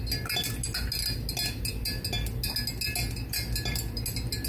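A stirring rod clinks and taps against the inside of a glass jar as a liquid mixture is stirred: many light, irregular clinks, several a second.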